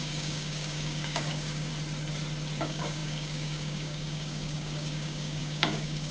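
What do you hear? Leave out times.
Shrimp sizzling gently in browned butter and garlic in a skillet, stirred with a wooden spoon that clicks against the pan a few times. A steady low hum runs underneath.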